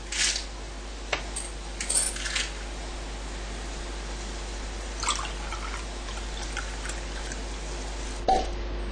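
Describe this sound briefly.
Handling noises.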